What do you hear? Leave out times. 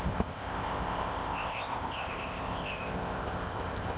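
Steady low hum of an engine running close by.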